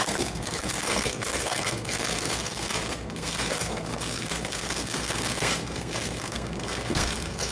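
Clear plastic packaging bag crinkling irregularly as it is handled and opened, with one sharp snap about two-thirds of the way in.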